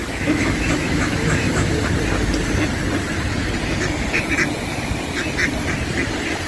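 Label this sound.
duck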